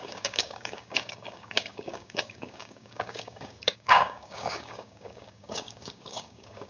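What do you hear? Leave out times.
Close-miked chewing of mutton biryani and curry: a steady, irregular run of wet mouth clicks, lip smacks and bites, with fingers working the rice between mouthfuls.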